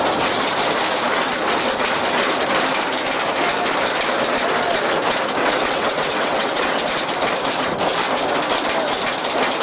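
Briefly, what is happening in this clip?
Roller coaster train climbing the lift hill, with a steady mechanical rumble from the lift and the cars.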